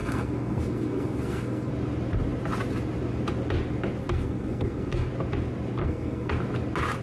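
Wooden rolling pin rolling out dough on a floured board, with irregular sharp knocks and clicks as the pin and hands strike the board, over a steady low hum.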